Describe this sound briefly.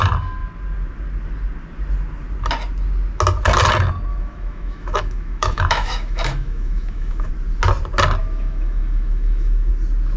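Thin steel bicycle disc brake rotors being handled: an irregular run of sharp metal clinks, clatters and scrapes, a few of them ringing briefly.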